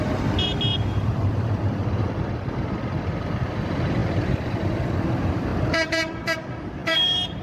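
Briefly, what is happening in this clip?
Light-decorated tractors driving past one after another, their diesel engines running steadily.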